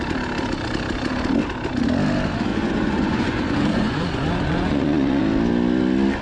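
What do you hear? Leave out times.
Motocross dirt bike engines accelerating hard over a dirt track, the engine pitch climbing and dropping again and again with throttle and gear changes.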